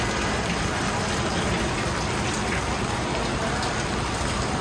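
Steady rain falling, with a low, even rumble underneath.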